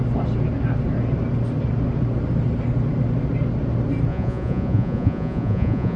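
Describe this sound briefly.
A steady low hum and rumble.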